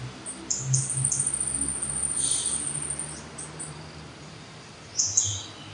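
Wild birds chirping in short, high calls, with a thin steady high whine lasting about two seconds from about half a second in.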